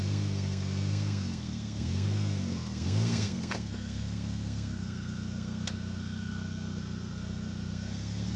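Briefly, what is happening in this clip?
A thump.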